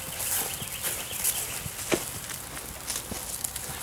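Footsteps on grass as a person walks away, with scattered faint clicks and one sharper knock about two seconds in, over outdoor background noise.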